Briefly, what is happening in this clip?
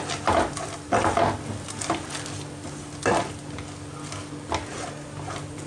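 Silicone spatula stirring and scraping a thick tomato-and-cream masala around a nonstick kadai in irregular strokes, with a low sizzle of the paste cooking in ghee and a faint steady hum underneath.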